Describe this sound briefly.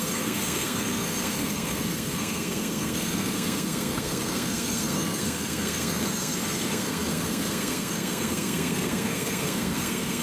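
Airbus H130 helicopter's turbine and rotor running on the ground.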